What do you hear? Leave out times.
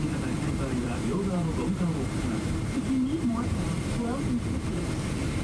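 Cabin noise of a Boeing 777-200 taxiing: a steady low rumble and hum from the engines at taxi power, with a faint higher steady tone, under indistinct passenger chatter.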